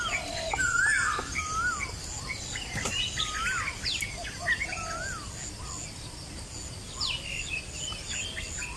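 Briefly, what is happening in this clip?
Forest birds singing.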